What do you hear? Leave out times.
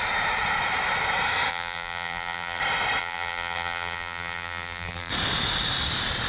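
Homemade gas-fired gas turbine jet engine, built from a turbocharger, running with a steady roar and a high whine as it is throttled.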